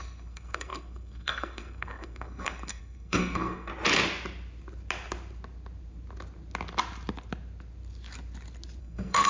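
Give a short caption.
Hands handling plastic slime tubs and pulling and squeezing soft yellow clay slime: a run of clicks, crackles and tearing sounds.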